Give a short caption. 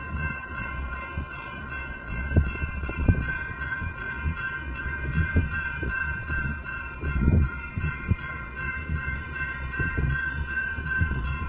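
Railroad crossing bells ringing steadily and repeatedly while a Siemens-Duewag U2A light rail train passes through the crossing.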